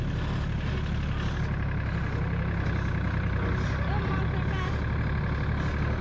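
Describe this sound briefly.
Farm tractor pulling a hayride wagon: the engine's steady low running and the wagon rolling along. Short bursts of riders' voices come in a few times in the background.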